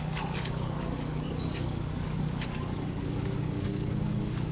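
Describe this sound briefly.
Steady low hum with small birds chirping now and then, and a few short rustles of dry leaf litter being disturbed at the ground.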